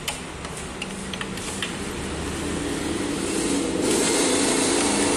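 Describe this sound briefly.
A few sharp metallic clicks and taps of a spanner on the high-pressure fuel-line nuts of a common-rail diesel's injectors as they are tightened.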